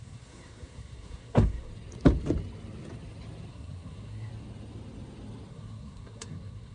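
Three heavy thumps close together about one and a half seconds in, over a low steady hum.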